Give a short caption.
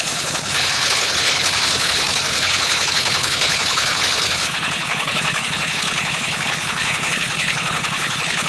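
Converted tractor engine running steadily under load, driving a puffed-corn extruder. Its tone changes abruptly several times.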